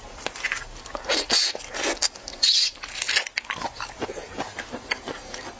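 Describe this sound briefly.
Close-miked wet chewing, lip smacks and sharp clicking mouth sounds of eating raw sweet shrimp.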